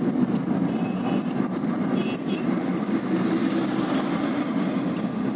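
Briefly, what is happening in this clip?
Steady road and engine noise of a moving vehicle, heard from on board as it drives along a city road.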